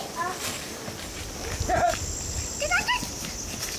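A few short, high-pitched calls from children's voices: one just after the start, a louder one about two seconds in, and a rising call about three seconds in.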